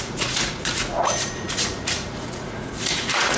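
A deck of cards being shuffled by hand: a run of soft, irregular card flicks and snaps, the loudest about three seconds in.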